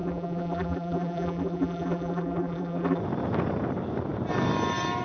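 Mumbai suburban electric local train running at speed, heard from its open doorway: a steady rumble of wheels on rail mixed with wind buffeting the microphone. Near the end a train horn sounds once, briefly.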